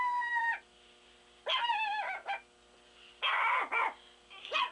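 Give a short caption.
A long-haired Chihuahua barking in repeated bursts of quick, high yips. Between the bursts come a few longer, wavering whining cries.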